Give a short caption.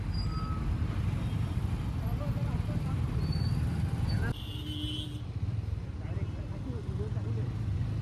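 Road traffic in a jam of lorries and motorcycles: engines running steadily.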